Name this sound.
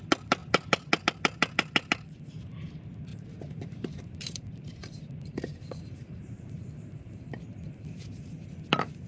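wood chopping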